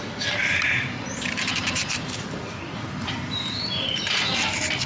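Light clicks and taps of kitchen utensils at work during food preparation, with short bird chirps. A louder hissing noise comes about four seconds in and lasts under a second.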